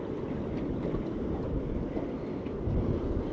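Steady wind buffeting the microphone over choppy sea water.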